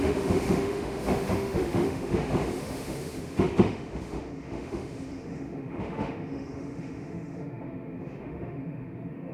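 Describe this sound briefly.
Odakyu 8000 series chopper-control electric train pulling out and accelerating past.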